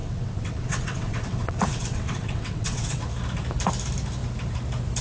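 Light finger taps and clicks on a smartphone touchscreen, with two sharper, louder clicks about one and a half and three and a half seconds in, over a low steady hum.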